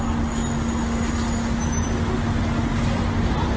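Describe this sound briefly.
City street traffic noise with vehicles running, and a single steady low hum underneath throughout.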